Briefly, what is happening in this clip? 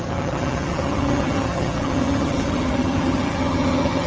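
Cat M315D wheeled excavator's diesel engine running steadily while the boom and bucket are worked, with a whine on top that wavers in pitch as the hydraulics move.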